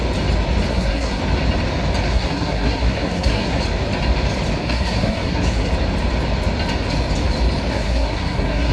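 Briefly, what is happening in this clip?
A passing freight train's wagons run steadily over the rails.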